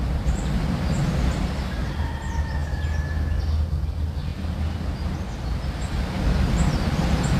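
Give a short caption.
Low background ambience with a hiss that swells and fades several times, and faint, scattered high bird chirps.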